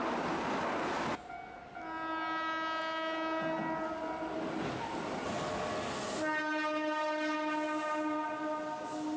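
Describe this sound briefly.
Keihan electric train horns sounding three long blasts in a row, cut together one after another, over the rumble and rail clatter of moving trains.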